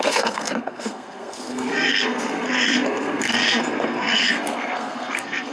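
A quick clatter of sharp knocks, then ducks quacking: several harsh quacks a little under a second apart.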